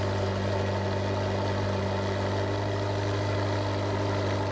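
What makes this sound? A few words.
car engine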